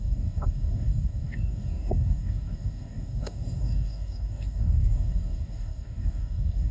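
Insects, crickets or cicadas, keeping up a steady high-pitched drone over a low rumble of wind on the microphone, with a few faint clicks.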